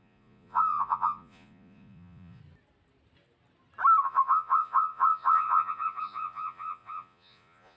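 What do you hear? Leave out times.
Zebra dove cooing.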